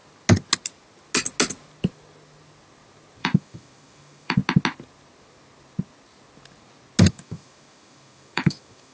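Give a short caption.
Sparse clicks of a computer mouse and keyboard keys, some single and some in quick pairs, with near silence between them.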